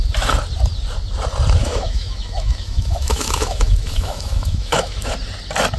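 A long-handled hoe striking and scraping stony ground as it digs, with a few sharp, irregularly spaced hits over a low rumble of wind on the microphone.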